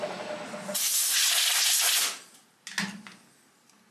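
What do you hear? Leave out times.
Milling machine running steadily with an end mill in a black Delrin part, a steady hum with a faint, thin high tone.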